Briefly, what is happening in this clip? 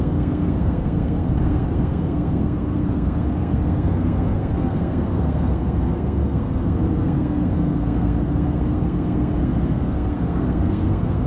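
Orion VII NG hybrid bus standing with its Cummins ISB diesel idling, a steady low rumble.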